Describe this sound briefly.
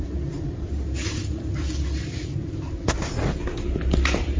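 Scattered knocks, taps and short rustles of cats batting and pouncing on toys on a tiled floor, over a steady low hum.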